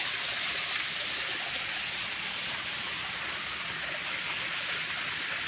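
Small waterfall spilling down a rock face: a steady, hissing rush of falling water.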